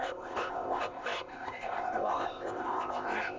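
A crowd of many voices shouting and chattering at once, close around a car.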